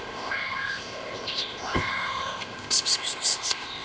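Fluffy white-and-grey stray cat meowing twice, about half a second in and again about two seconds in, each call gliding up and then holding level. Near the end comes a quick run of about five sharp clicks, the loudest sounds here.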